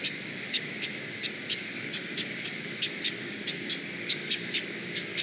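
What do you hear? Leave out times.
Great blue heron nestlings' begging calls, heard faintly.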